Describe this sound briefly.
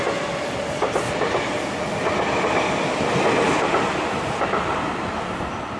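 Seibu 6000-series electric train pulling out. Its traction motors give a rising whine, and its wheels clack over the rail joints.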